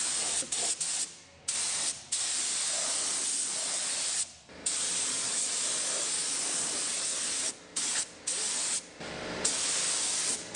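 Compressed-air gravity-feed spray gun hissing steadily as it sprays paint. The hiss stops briefly several times where the trigger is let off between passes.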